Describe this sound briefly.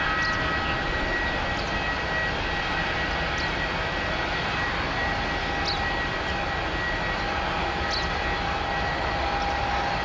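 Airbus A321 jet airliner landing, its engines running with a steady whine over a low rumble.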